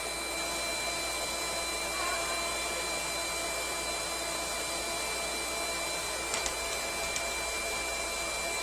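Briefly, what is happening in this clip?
Nutribullet blender motor running at full speed with a steady high whine, grinding sesame seeds into tahini paste.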